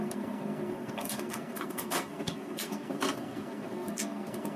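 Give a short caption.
Irregular sharp clicks and cracks of crab leg shell being worked with a small metal pick to get the meat out, with a few louder cracks among them, over a steady low hum.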